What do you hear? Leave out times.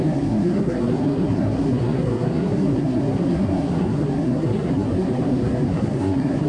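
Airbus A319 cabin noise in descent, heard from a seat over the wing: a steady low rush of airflow and jet engine, with a faint constant hum running through it.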